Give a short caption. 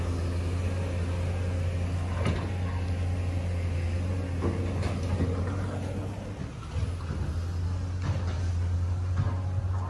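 A steady low hum, with voices and a few short knocks over it.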